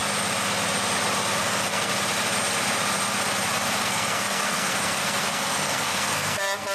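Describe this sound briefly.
Heavy truck engine running steadily as the truck drives through mud on rubber tracks over its rear tandem axles.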